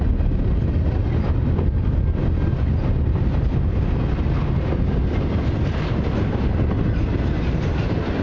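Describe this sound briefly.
Double-stack intermodal well cars of a long freight train rolling past: a steady rumble of steel wheels on the rails.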